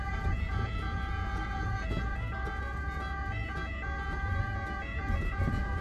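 Ambulance two-tone siren sounding continuously, alternating between two pitches, heard from inside the cab over the steady low rumble of the vehicle's engine and tyres.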